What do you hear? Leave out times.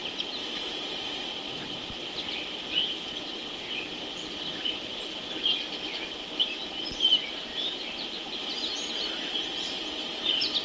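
Outdoor ambience of many short bird chirps and calls, scattered irregularly over a steady high-pitched drone.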